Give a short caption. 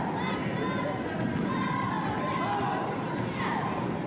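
Basketball being played on a hardwood gym floor: many short sneaker squeaks and a basketball bouncing, over the chatter of a crowd in the bleachers.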